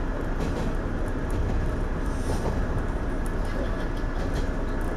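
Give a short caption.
Running noise of a JR 117 series electric train heard from behind the driver's cab: a steady rumble of wheels on rail.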